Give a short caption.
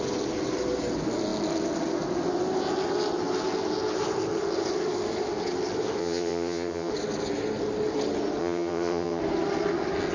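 Late model stock car's V8 engine running at race speed.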